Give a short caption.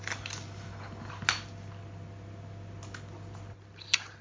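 Small plastic Woolworths Bricks pieces clicking and snapping together as they are pressed into place by hand: irregular sharp clicks.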